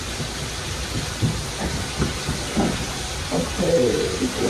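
Chicken frying in hot oil in a pan: a steady sizzle.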